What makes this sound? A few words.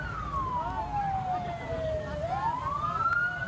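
siren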